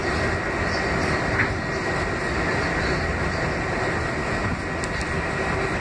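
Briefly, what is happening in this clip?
Kawasaki R188 subway car running on elevated track, heard from inside: steady wheel and running noise with a thin, steady high whine and a lower hum.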